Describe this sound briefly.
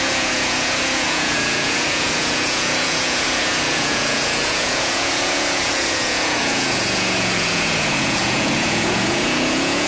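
A lifted Dodge four-wheel-drive truck's engine revving up and down over and over as it pushes through deep, wet snow.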